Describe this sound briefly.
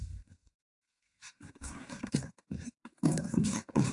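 Handling noise from multimeter test leads and probes being moved and repositioned.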